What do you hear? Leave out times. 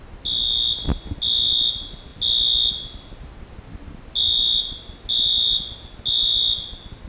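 Fire alarm horn sounding the Code 3 (temporal-three) evacuation pattern, set off by a pulled manual pull station: three short, high blasts, a pause.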